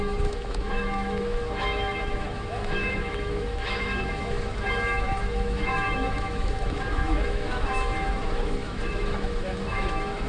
vianden, evening bells and fountain
Recorded on a rainy summer evening. The evening bells and a bigger sculture fountain on the square.
Vianden, Abendglocken und Brunnen
Aufgenommen an einem regnerischen Sommerabend. Die Abendglocken und ein großer Skulpturenbrunnen auf dem Marktplatz.
Vianden, carillon du soir et fontaine
Enregistré par un soir d’été pluvieux. Le carillon du soir et une grande fontaine sculptée sur la place.
Project - Klangraum Our - topographic field recordings, sound objects and social ambiences